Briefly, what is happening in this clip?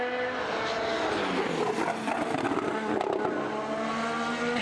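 Formula 1 cars' 1.6-litre turbocharged V6 hybrid engines running at speed on track, the pitch climbing and jumping in steps with gear changes.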